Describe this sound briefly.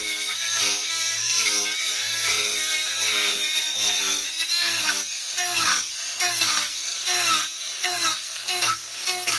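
Cordless angle grinder fitted with an Arbortech TurboPlane carving disc, shaving a fir batten. The motor's pitch dips and recovers again and again as the blade bites into the wood, and the cutting turns choppy.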